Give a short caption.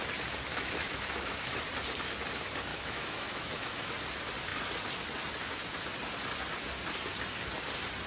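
Rain falling steadily on an outdoor swimming pool and the wet deck around it: an even hiss with faint scattered drop ticks.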